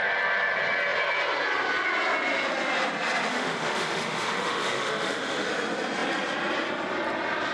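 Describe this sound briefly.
Boeing 737-800's CFM56 jet engines climbing out after takeoff: a loud, continuous roar that sweeps in tone as the jet passes overhead.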